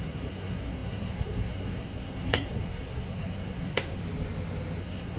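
Three sharp clicks about a second and a half apart as flakes pop off a thin Florida coral arrowhead preform being worked with a knapping tool.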